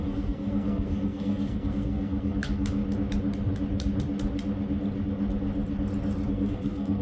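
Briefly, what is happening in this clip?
Boiled eggs being peeled by hand: scattered small clicks and crackles of eggshell, over a steady low mechanical hum.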